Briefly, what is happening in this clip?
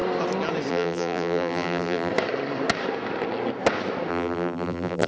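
Rally car engine on a forest stage, with many sharp pops and bangs over the first two-thirds.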